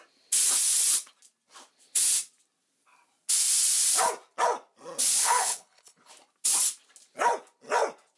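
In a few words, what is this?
air hose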